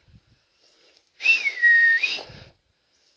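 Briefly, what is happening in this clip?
A person whistling to call pets.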